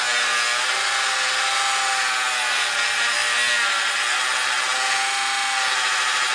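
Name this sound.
rotary tool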